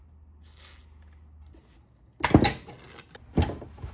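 Metal tools clanking against a turbocharger while a stuck coolant line is worked off: a quiet stretch, then three sharp metallic clanks in the last two seconds.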